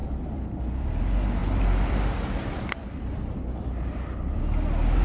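Road traffic passing: a steady low rumble of vehicles that swells about a second in and builds again toward the end, with one sharp click near the middle.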